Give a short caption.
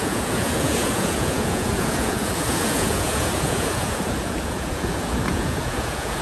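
Sea surf breaking and washing up the beach, a steady rush that swells a few times as waves come in, with wind rumbling on the microphone.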